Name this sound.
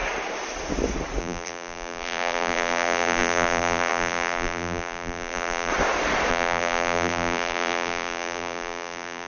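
waves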